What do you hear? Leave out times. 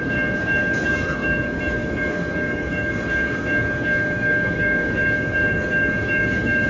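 Freight train of loaded tank cars rolling past, the wheels rumbling on the rails, with a steady high-pitched ringing tone over the rumble.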